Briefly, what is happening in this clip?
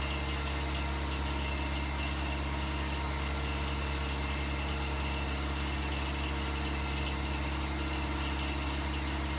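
Diamond drill rig's engine running steadily: a loud, unchanging drone with a deep low hum and several steady higher tones over it.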